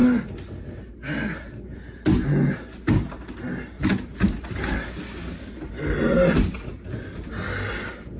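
Cardboard boxes being shoved and lifted: handling noise with a sharp knock about one and a half seconds in and a few lighter knocks over the next two seconds.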